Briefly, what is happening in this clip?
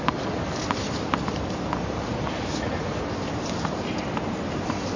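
Tennis stadium ambience: a steady crowd murmur with a few sharp ball bounces and racquet hits on a tennis ball.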